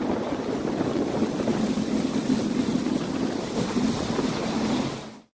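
Personal watercraft running and slowing down, its engine mixed with water rushing past the hull and wind buffeting the microphone; the sound cuts off abruptly near the end.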